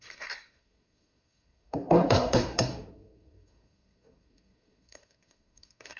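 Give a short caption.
Kitchen utensils and dishes at work during food preparation.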